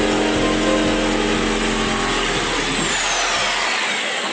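Reciprocating saw running, cutting through the fiberglass tub wall. About three seconds in, the motor is let off and winds down with a falling whine.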